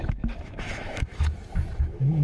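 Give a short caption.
Scuba diver breathing underwater through a regulator.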